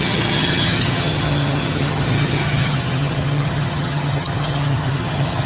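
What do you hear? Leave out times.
Quad bike engine running at a steady pitch, with a few faint ticks.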